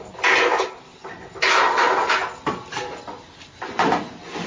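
Homemade welded sheet-steel bumper knocking and scraping against the truck's front frame bar as it is pushed and seated into place, in a series of separate clunks and scrapes.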